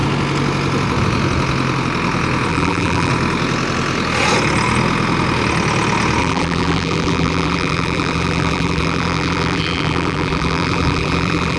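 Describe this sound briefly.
JCB 3DX backhoe loader's diesel engine running steadily while its backhoe digs, with a few sharp knocks of the bucket on earth and stones.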